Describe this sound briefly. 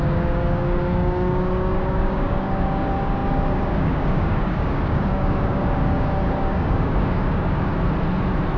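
Ferrari GTC4Lusso's V12 with a Capristo exhaust, cruising.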